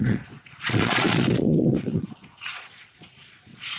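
Rustling, scuffling noise in bursts: one lasting about a second near the start, a short one in the middle, and another starting near the end.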